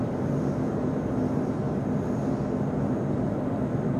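Stockholm X10 electric commuter train standing still at a platform, heard from inside the carriage: a steady low hum from the stationary train with a faint high whine above it.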